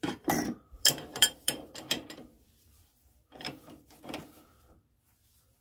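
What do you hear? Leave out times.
Metal clinks and clunks from hand-threading on a lathe: a clamp is fitted to a tailstock die holder and turned by hand to run a 5/16-24 die onto a steel rod. The sounds come in short irregular groups of clicks with pauses between them.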